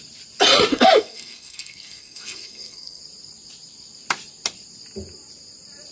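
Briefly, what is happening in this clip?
Steady high-pitched chirring of insects, with scattered knocks and clinks of hand tools and metal fittings being handled in an excavator's hydraulic valve compartment.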